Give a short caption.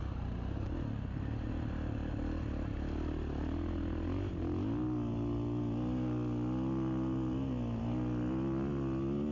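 Dirt bike engine being ridden hard around a motocross track, revving up and dropping off again and again, its pitch climbing and falling with each burst of throttle.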